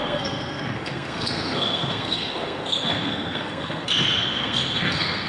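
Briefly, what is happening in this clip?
Players' indoor shoes squeaking in short, scattered chirps on a wooden gym floor during a futsal game, over a reverberant hall. Now and then the ball knocks.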